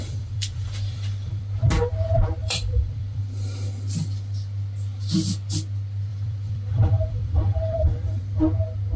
Sound effects > Other
Tube Whirl
The weird sound you get when you spin a tube around. It's freaky! Sorry for the heavy breathing, it was a hot day. Recorded on a smart phone with the microphone at one end of the tube and the other end of the tube being whipped around in the stale, hot air of a stifling bedroom. Whirling tube. Yeah, no silly description this time, I'm just, I'm burning alive right now.